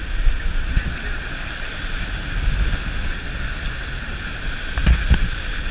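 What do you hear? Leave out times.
Sea water rushing and breaking along the hull of a sailing schooner.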